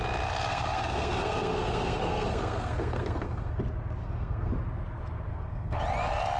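Electric fillet knife buzzing steadily as it cuts crappie fillets. It stops about two and a half seconds in, then whirs back up to speed about five and a half seconds in, over a steady low rumble.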